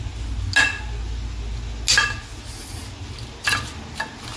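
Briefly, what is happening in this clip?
Cinnamon sticks and a silicone spatula knocking against a small saucepan of chopped apples.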